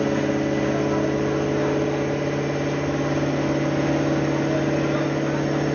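Supercharged V8 of a 2008 Shelby GT500, with a 2.3-litre TVS blower, running steadily at about 2,100 rpm under light part-throttle load on a chassis dyno, turning the rollers at about 48 mph. Pitch and level hold even throughout.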